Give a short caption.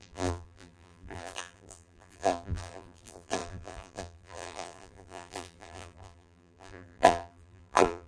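Slime being squished and kneaded by hand: irregular sticky clicks, crackles and pops, with a few louder pops scattered through.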